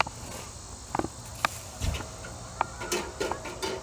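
Scattered light clicks and knocks, about eight spread unevenly over a few seconds, from a blacksmith handling a freshly forged nail in tongs and moving about the forge. A faint steady insect buzz runs underneath.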